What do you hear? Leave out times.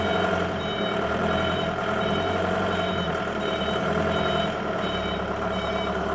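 Octane FD30S diesel forklift engine running and revving up and down in long stretches.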